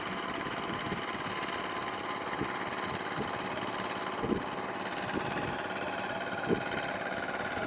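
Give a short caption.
Two-wheel walking tractor's single-cylinder diesel engine running steadily under load, with its steel cage wheels churning and splashing through flooded paddy mud.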